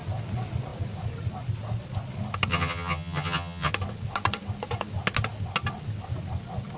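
A metal trowel blade clicking and tapping against the metal burner ring and pan supports of a gas stove as wet cement is worked around the burner. It makes a quick, uneven run of about a dozen sharp clicks from about two and a half to five and a half seconds in.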